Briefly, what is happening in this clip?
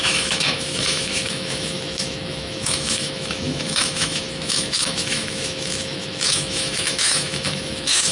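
A sheet of paper being folded and creased by hand for origami: irregular crisp crackles and taps.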